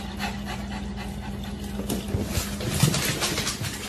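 Small dog panting quickly, about three breaths a second, then a shuffle of movement with light clicks from about two seconds in as it moves off.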